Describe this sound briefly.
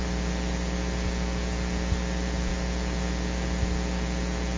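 Steady electrical mains hum with a ladder of overtones, picked up through the microphone and sound-system feed. A few soft low thumps come through.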